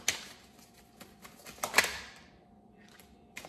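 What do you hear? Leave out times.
A tarot deck being shuffled by hand: a run of quick card clicks and flaps.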